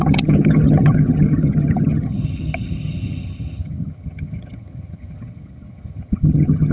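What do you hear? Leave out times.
Underwater breathing of a scuba diver.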